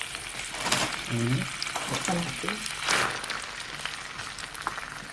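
Mixed vegetables sizzling in melted butter in a frying pan, with a steady hiss, while a spatula stirs and scrapes through them, the scrapes loudest about one and three seconds in.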